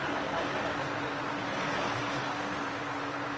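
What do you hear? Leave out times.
A blower running steadily.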